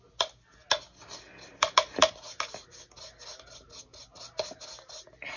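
Paintbrush scratching and dabbing paint onto the inside wall of a clear plastic cup, with a series of sharp plastic clicks and taps, loudest about one and a half seconds in, and a short rustle near the end.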